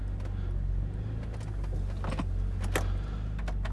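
BMW 125i E82 coupé's 3.0-litre naturally aspirated straight-six (N52B30) running low and steady as the car creeps forward at low speed, with a few light clicks.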